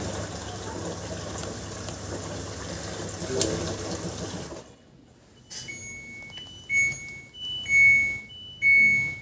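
LG D1450LF1 dishwasher running with a steady hum and sound of water, which stops about four and a half seconds in. About a second later its control panel starts beeping, a short higher tone followed by a longer lower one, repeating roughly once a second and growing louder: the alarm for its 1E error, a water-supply fault.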